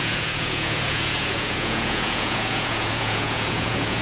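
Steam-hauled heritage passenger carriages rolling past close by: a steady rush of steel wheels running on the rails, with a faint low hum underneath.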